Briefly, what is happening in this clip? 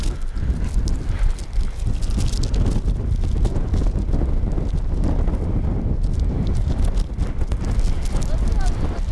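Strong wind buffeting a chest-clipped lapel microphone, a heavy steady rumble, with the wearer's hard breathing picked up close to the mic.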